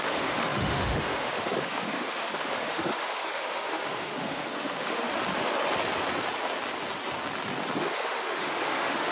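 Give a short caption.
Heavy rain pouring onto grass and pattering on a nylon camping tarp overhead, with water running off the tarp's edge. Thunder rumbles low underneath.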